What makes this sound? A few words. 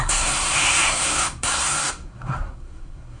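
airbrush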